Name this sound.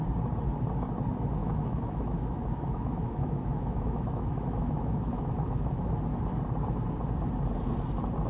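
car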